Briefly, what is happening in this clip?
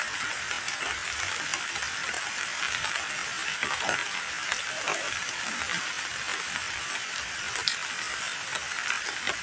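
Heavy rain falling into a shallow pool of muddy runoff water.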